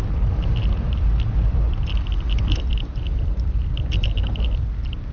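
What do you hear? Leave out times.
Riding a bicycle through city streets: a steady low rumble of wind and road noise on the microphone.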